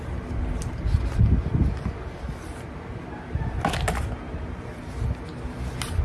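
Hands handling a cardboard phone box and its paper seal strip: low rubbing and bumps, then a sharp double click about three and a half seconds in and another click near the end as the lid is worked open.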